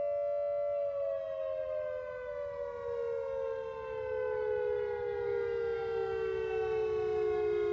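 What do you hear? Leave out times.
Town siren sounding one long, loud wail.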